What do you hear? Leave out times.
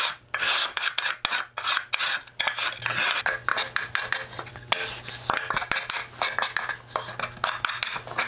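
Small 3-inch trimming plane shaving the edges of a wooden toolbox in quick repeated strokes, chamfering them and rounding them over slightly.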